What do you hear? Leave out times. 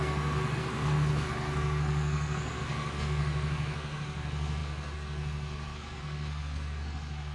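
Passenger train rolling slowly past and away, with a steady low diesel engine hum under the rumble of the coaches, slowly fading.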